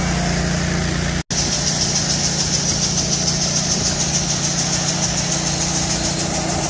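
A small engine on a grain auger runs steadily, with a hiss from treated seed pouring into a truck's hopper. The sound cuts out for an instant about a second in.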